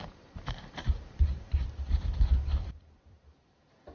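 Pestle crushing garlic and red chili in a wooden mortar (ulekan): irregular scraping and knocking for about three seconds, then it stops suddenly.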